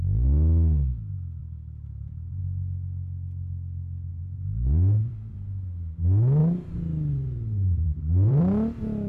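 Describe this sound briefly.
Lexus IS350's 3.5-litre V6 through an ARK GRiP cat-back exhaust with resonated tips, idling and being free-revved while parked.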